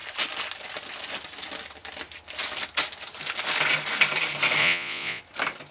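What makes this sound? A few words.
plastic bag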